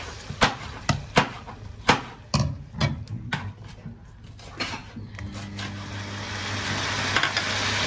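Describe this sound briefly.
Chef's knife chopping green bell pepper on a plastic cutting board in quick, irregular strokes.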